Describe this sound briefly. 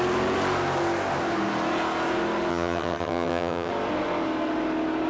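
Loud drag-racing car engine running at fairly steady, high revs.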